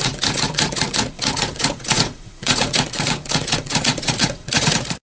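Manual typewriter typing: a quick run of keystrokes that pauses briefly about halfway, resumes, and stops about four and a half seconds in.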